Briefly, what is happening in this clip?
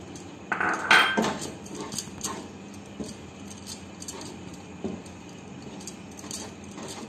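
Wooden spatula scraping and tapping in a granite-coated nonstick kadai as thick milk-powder and ground-pistachio batter is stirred, in irregular short scrapes and knocks.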